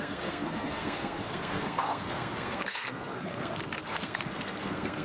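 Busy street-market ambience: background voices over a steady din, with a short hiss about two and a half seconds in.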